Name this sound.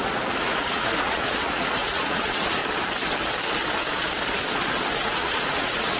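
rain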